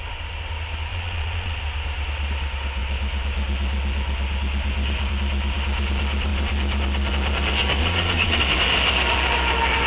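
Diesel-electric freight locomotives approaching and passing, a heavy, pulsing low engine rumble that builds over the first few seconds and stays loud as the lead units go by near the end.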